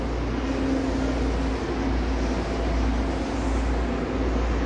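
Steady low rumble and hum inside a Blue Line subway car arriving at a station, with a faint steady tone through the middle.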